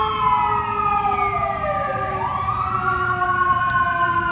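Emergency vehicle siren wailing, its pitch sliding down for about two seconds and then climbing back up, with a second, steadier siren tone sounding at the same time.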